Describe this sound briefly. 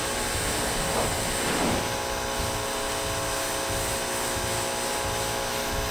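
Electric pressure washer rinsing a car windshield: the motor winds up to speed and runs steadily under the hiss of the water spray.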